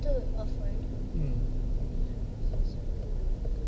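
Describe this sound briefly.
Land Rover Discovery 3 heard from inside the cabin while driving on beach sand: a steady low rumble of engine and tyres.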